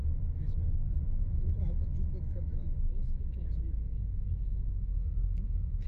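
A car driving along a mountain road, heard from inside the cabin: a steady, loud low rumble of engine and road noise.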